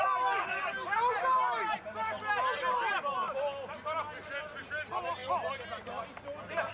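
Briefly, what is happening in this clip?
Indistinct shouting and calls from rugby players on the pitch, mixed with spectators talking on the touchline, coming in bursts.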